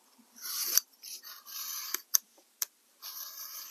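Hobby knife blade drawn through thin card: several short, faint scratchy cuts, each about half a second long, with a few sharp ticks in between.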